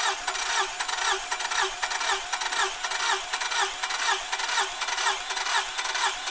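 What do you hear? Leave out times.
Scion tC's 2.4-litre four-cylinder engine cranked over on the starter motor for a compression test, with the spark plugs out and the fuel injectors and ignition disabled, so it spins without catching. The cranking runs with an even pulsing rhythm.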